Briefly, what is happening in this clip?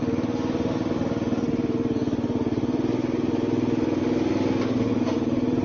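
Small motorbike engine running steadily at low speed while being ridden.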